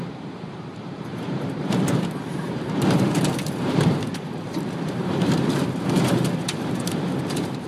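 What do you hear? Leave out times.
Wind-driven rain beating on a moving car, heard from inside the cabin over tyre and road noise.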